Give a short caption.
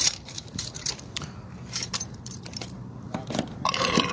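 A man burping.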